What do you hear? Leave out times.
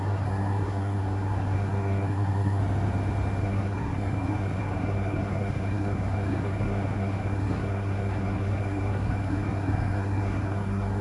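Diesel engine of a Wirtgen W220 cold planer running steadily at constant speed, a deep even drone. A thin high whine comes and goes over it.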